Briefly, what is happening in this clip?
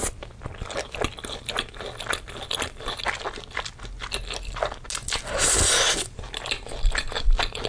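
Close-miked eating sounds of jjapaguri noodles and kielbasa sausage.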